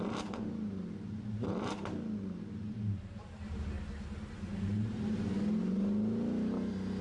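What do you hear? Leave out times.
Audi A8 (D4) 4.2-litre V8 revving through an aftermarket HE'ART exhaust, the revs climbing and falling in slow sweeps.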